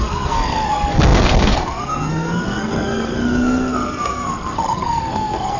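Police car siren wailing, its pitch sliding slowly down and then climbing again near the end, with a short burst of noise about a second in.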